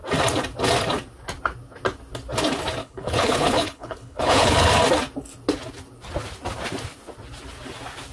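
Sewing machine stitching through a leatherette cushion band in several short bursts, the needle running in spurts, then much quieter from about six seconds in.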